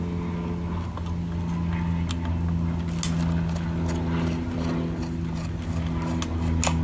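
A steady low hum with two sharp clicks, one near the middle and one near the end.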